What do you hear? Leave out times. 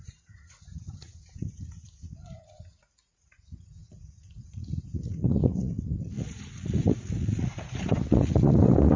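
A herd of Kankrej cattle walking and grazing through dry scrub, heard under uneven rumbling gusts of wind on the microphone.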